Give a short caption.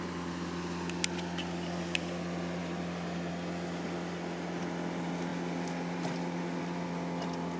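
A steady engine hum at a constant pitch, slowly growing louder.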